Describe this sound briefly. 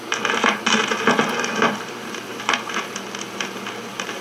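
Steady hiss of an old 16mm film soundtrack.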